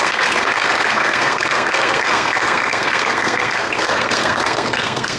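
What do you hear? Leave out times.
Audience applauding.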